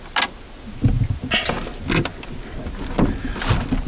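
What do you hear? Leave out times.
Snap fasteners popped open and a strap tugged on a pop-up truck camper's roof panel: a few irregular sharp clicks and soft knocks.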